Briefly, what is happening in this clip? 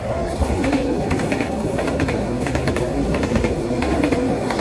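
Taiwan Railways EMU500 electric multiple unit passing at speed, its wheels clicking over the rails in a clickety-clack over a loud rushing noise.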